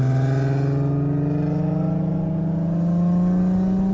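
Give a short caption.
Car engine pulling at full throttle in a roll race from 40 mph, its pitch rising slowly and steadily as it climbs through a gear.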